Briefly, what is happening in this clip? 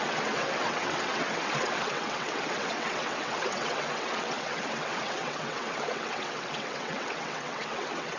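Shallow forest stream flowing over rocks, a steady rushing of water.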